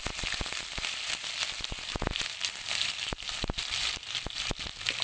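Hot oil sizzling and crackling with many sharp pops in a kadai, as mustard and cumin seeds fry with freshly added grated ginger and chopped green chilli.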